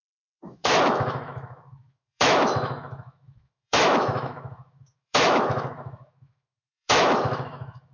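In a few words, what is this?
gunshot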